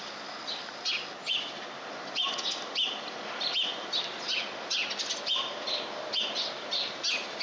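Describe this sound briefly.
Small songbirds chirping.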